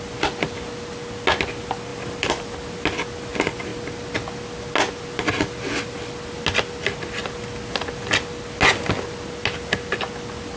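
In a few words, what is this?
scissors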